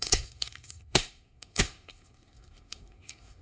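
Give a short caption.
Thin wooden sticks snapped by hand into kindling: a run of sharp cracks and clicks.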